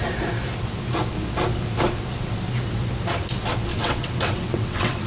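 Large kitchen knife cutting into a whole watermelon on a wooden cutting board: a run of short, irregular crackles and scrapes as the blade works through the rind, the loudest near the end.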